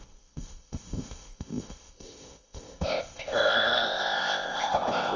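A person belching as part of a burping contest: a few short sounds in the first three seconds, then one long drawn-out burp of about two seconds that ends near the end.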